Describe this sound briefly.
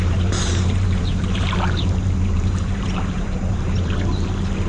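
Wind rumbling steadily on the microphone, with small lake waves lapping on the shore and faint scattered ticks.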